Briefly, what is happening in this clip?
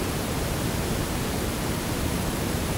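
A steady, even hiss with no other sound in it, and a faint high whine running through it.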